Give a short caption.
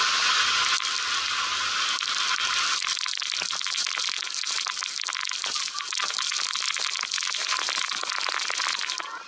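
Waterfall spray and splashing water pounding onto an open tour boat.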